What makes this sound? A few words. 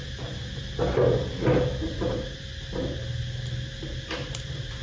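monkey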